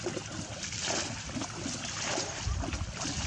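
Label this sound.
wading footsteps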